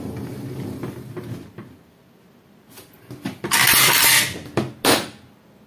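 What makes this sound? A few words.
rifle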